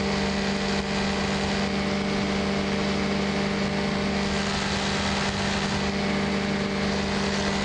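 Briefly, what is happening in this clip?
Ultralight aircraft engine and propeller running at a steady cruise, with a constant drone.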